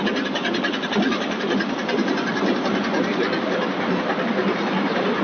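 Co-extrusion snack line machinery running: a rapid, even mechanical clatter over a steady machine noise, easing into a smoother, steadier noise about halfway through.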